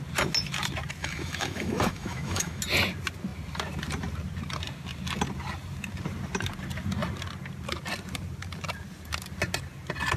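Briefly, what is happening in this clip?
Irregular clicks, knocks and rattles of a patio umbrella and its PVC pipe mount being handled and fitted, over a faint steady low hum.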